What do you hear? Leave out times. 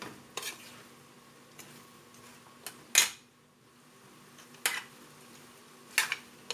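A spatula stirring chicken adobo in a metal pan, with irregular scrapes and knocks against the pan.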